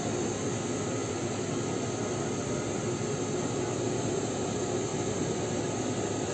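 Steady, unchanging machinery drone: an even rushing noise at constant loudness with a few faint steady tones underneath.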